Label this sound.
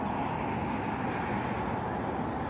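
vehicle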